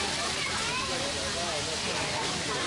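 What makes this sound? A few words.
barbecue grill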